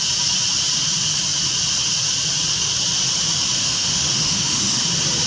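Steady outdoor background noise: a constant high-pitched drone with a low hum underneath, unchanging throughout.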